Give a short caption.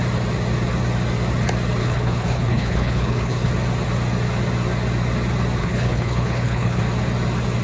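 Kleemann MS 13 Z mobile screening plant running, with a steady low engine drone as its conveyor belt moves.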